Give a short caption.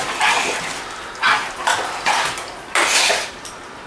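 A Weimaraner and a German Shorthaired Pointer play-fighting.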